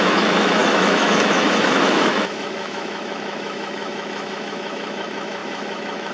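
A vehicle engine idling steadily with a low, even hum, louder and rougher at first, then dropping suddenly to a quieter idle about two and a half seconds in.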